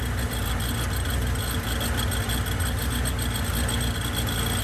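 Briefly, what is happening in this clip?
Radical SR3's 1500cc engine idling steadily while the car stands still, heard from on board the car.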